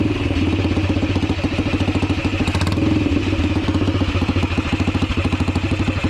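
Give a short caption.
Tuned Ariel 500 single-cylinder motorcycle engine running at a steady idle with an even beat.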